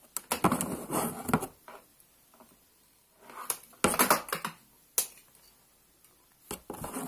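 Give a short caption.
Insulated copper wires being handled and bent by hand, giving irregular clicks and short crackling scrapes in three bursts.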